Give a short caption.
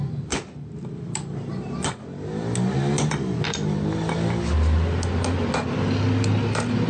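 Metal lathe running with a generator crankshaft spinning in its chuck, a steady hum. After a cut, sharp metallic clicks and taps as pliers and steel parts are handled on a concrete floor.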